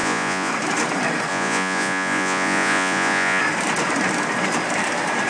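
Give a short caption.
Automatic flow-wrap packing line running: steady machine noise with a constant high whine and rapid light clicking.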